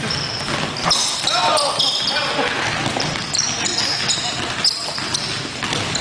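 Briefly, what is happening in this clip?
Basketball game on a hardwood gym floor: the ball bouncing, sneakers squeaking in short high chirps, and players calling out to each other.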